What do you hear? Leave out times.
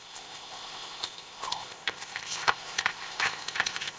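Chicken in paprika sauce simmering in a lidded frying pan.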